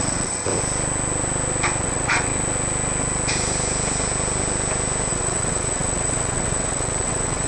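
A steady mechanical hum with a constant high-pitched whine, broken by a few short clicks about one and a half to three seconds in.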